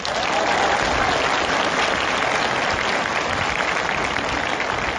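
A large crowd of supporters applauding. The clapping starts suddenly and holds steady throughout.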